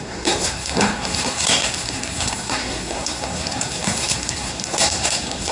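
Hands working at a smartphone's retail box packaging that is hard to open: scattered clicks, taps and crinkling, with a few sharper snaps.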